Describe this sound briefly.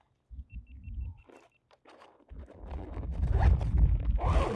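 Water poured from a plastic bottle into a plastic jar.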